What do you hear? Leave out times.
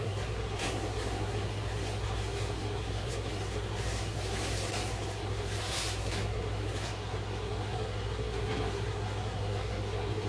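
Window air conditioner, a Midea 5000 BTU unit, running with a steady drone and low hum.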